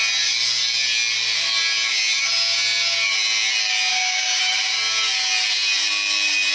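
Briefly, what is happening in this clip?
Angle grinder with a cutting disc cutting through a steel bar: a steady motor whine with grinding noise, its pitch wavering slightly.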